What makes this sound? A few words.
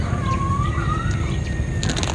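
chicken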